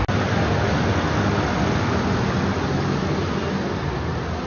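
Road traffic noise: a steady wash of passing cars, with a brief sudden gap about a third of a second in.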